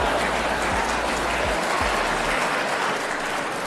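Large theatre audience applauding, a steady dense clatter of many hands that dies down slightly near the end.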